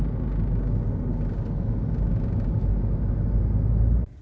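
Steady low rumble of road and engine noise from a vehicle driving along, heard from inside the cabin. It drops away suddenly near the end to a much quieter hum.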